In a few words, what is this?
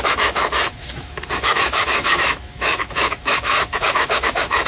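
pencil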